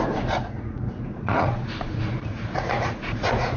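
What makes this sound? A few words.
knife chopping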